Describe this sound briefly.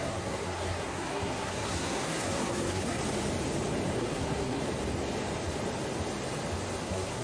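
Ocean surf.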